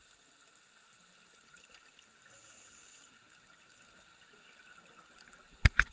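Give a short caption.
Lemon shark biting and mouthing an underwater camera housing.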